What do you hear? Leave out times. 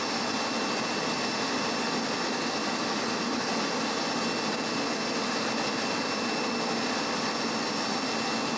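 Hoover MAXExtract SteamVac Dual V carpet extractor running, its suction motor drawing through the hose and hand tool held on wet carpet: a steady rushing noise with a high, even whine.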